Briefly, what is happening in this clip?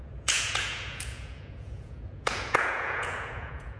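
Body percussion: hand claps and a foot stomp.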